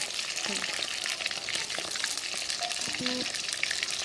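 Paneer cubes shallow-frying in hot mustard oil in an iron kadhai: a steady sizzle full of small spitting crackles, with the pieces being turned by a steel spatula.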